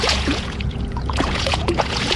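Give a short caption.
Hooked redfish thrashing at the surface beside the boat as it is pulled in on the line, splashing in several separate bursts. A steady low hum runs underneath.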